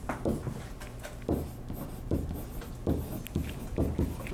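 A stylus writing on a tablet screen: faint, irregular taps and short scratchy strokes as letters are drawn one after another.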